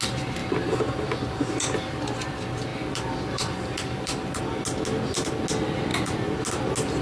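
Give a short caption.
Buttons on a flip-key car alarm remote being pressed over and over, giving short, sharp, irregular clicks with a little handling rattle. The remote is not working its lock and unlock commands because of a bad contact from cracked solder joints on its circuit board.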